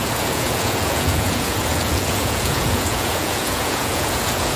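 Steady rain falling on the ground and vegetation, an even hiss without breaks.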